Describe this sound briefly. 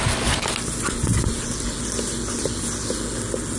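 Puppies in a pen.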